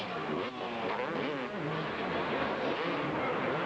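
Engines of 250cc supercross motorcycles revving as the bikes race through the track's corners, their pitch rising and falling over a steady wash of track noise.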